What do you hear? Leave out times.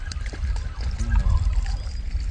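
Open-air ambience: a steady low rumble of wind on the microphone.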